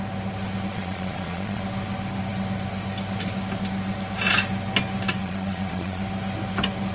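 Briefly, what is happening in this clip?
Scissors and a carving fork working the string off a tied roast on a stainless steel platter: a few sparse light clicks and scrapes, over a steady low hum.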